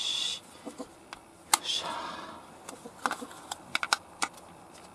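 Screwdriver and screws clicking and tapping against the plastic housing of a minivan's power sliding-door motor unit as it is screwed back together. Two short, shrill sounds come through as well, one at the very start and one about two seconds in.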